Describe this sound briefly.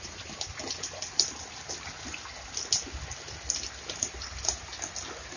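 Steady rain falling, with frequent irregular drips landing close by as sharp ticks.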